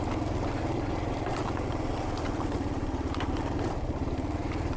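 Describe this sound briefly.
Kawasaki KLR 650's single-cylinder engine running steadily while the motorcycle is ridden over loose rock, with scattered clicks and knocks from the stones and the bike.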